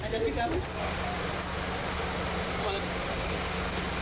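Busy roadside sound: vehicle engines running steadily under a wash of traffic noise, with people's voices talking near the start and a brief high thin tone about a second in.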